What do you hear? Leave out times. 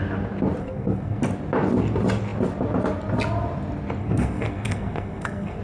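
Close-up eating sounds: wet clicks and smacks of chewing rice and chicken, with fingers picking rice off a stainless-steel tray.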